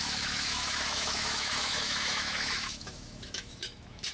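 Water poured from a metal bucket into a large cooking pot of chicken pieces, a steady rush that stops about three seconds in. A few sharp knocks follow near the end.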